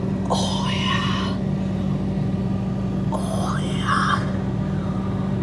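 Two short breathy vocal sounds close to the microphone, about half a second in and about three and a half seconds in, over a steady low hum.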